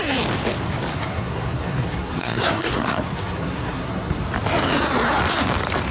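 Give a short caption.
Zipper on a rain-wet nylon bivvy bag being pulled open in about four short rasping pulls, the last one longer.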